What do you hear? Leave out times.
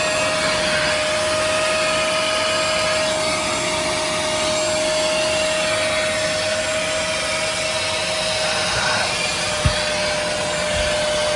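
Bissell SpotClean Pet Pro carpet extractor running steadily, its motor giving one even high whine over the rush of suction as its pet tool is worked over car floor carpet. A few light knocks come through now and then.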